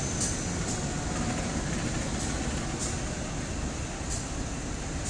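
A passenger train rolls past behind a CC201 diesel-electric locomotive, with a steady rumble. A thin, high wheel squeal runs through the first half and stops about two and a half seconds in. Sharp clicks from the wheels sound at irregular intervals.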